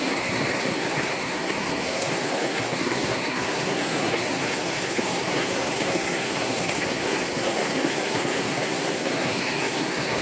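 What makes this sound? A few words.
creek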